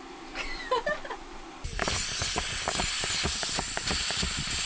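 Air rushing out of an Intex Challenger K2 inflatable kayak's chamber valve as it is pushed open to deflate it: a loud, steady hiss that starts suddenly about two seconds in.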